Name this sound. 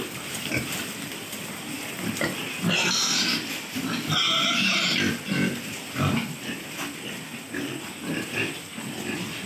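pig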